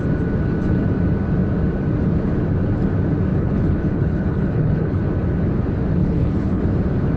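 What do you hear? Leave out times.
Steady engine and road noise inside a vehicle's cab at cruising speed, with a faint high steady tone over it.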